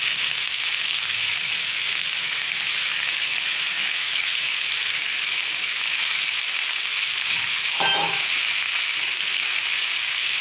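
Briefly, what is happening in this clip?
Hot oil steadily sizzling in a stainless steel pan under a heap of freshly washed drumstick leaves and frying tempering, a high hiss.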